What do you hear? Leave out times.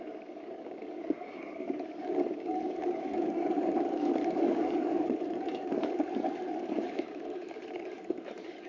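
Mountain bike riding over a dirt trail, heard through an action camera's microphone: a steady rumble of tyres and rattling bike parts.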